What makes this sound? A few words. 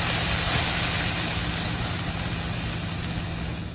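frying meat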